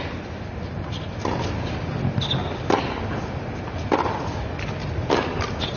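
Tennis rally on a hard court, opened by a serve: racquets strike the ball about five times, one sharp hit roughly every second and a quarter.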